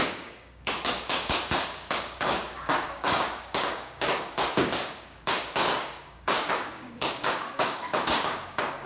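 Balloons bursting one after another as a burning toilet-paper fuse climbs into the bunch: sharp, irregular bangs, several a second, like a string of firecrackers, with a few short pauses.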